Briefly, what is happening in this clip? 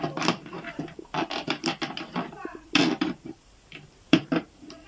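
Plastic wrestling action figures being handled and knocked against a hollow plastic toy stage: scattered light clicks, taps and scrapes of plastic on plastic.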